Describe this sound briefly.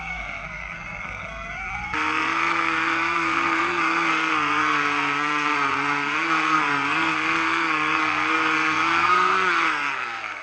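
Electric motor and propeller of a radio-controlled BoxCopter boat running under power: a loud, steady pitched drone whose pitch wavers up and down with the throttle.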